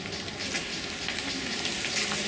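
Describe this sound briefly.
A steel hive tool scraping and cracking wax comb on a beehive frame.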